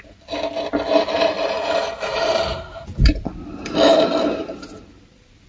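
Circle cutter's blade scraping through kraft paper as the cutter is turned, in two stretches, with a soft knock between them.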